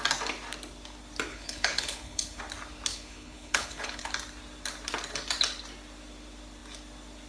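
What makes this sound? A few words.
clicks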